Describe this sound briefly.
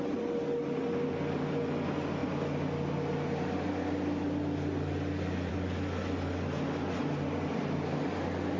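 Network Rail C2103 rail grinding train passing close by, its diesel engines running with a steady, loud drone.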